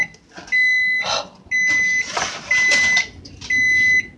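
Microwave oven beeping: five high, steady beeps about half a second long, one a second. A click at the start and the rustle of the dish being handled come between the beeps.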